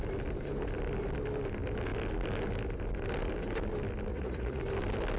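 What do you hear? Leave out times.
Mitsubishi Lancer Evolution III rally car's turbocharged four-cylinder engine running hard under load, heard very loud from inside the cabin. The engine note holds fairly steady, with short clattering knocks throughout.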